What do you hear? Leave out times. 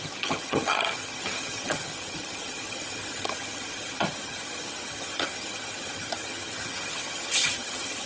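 Scattered light knocks and taps on the plastic body of a Little Tikes Cozy Coupe ride-on toy car as a baby moves about inside it.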